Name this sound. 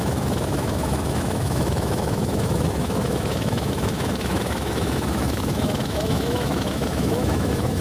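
helicopter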